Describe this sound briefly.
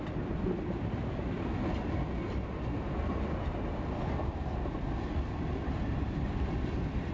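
Freight train cars (tank cars and covered hoppers) rolling past at close range, steel wheels rumbling steadily on the rails.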